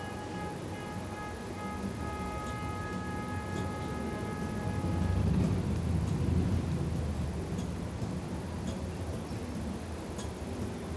Český Krumlov, Tschechische Republik - Krumauer Turmfanfare
Český Krumlov, Czech Republic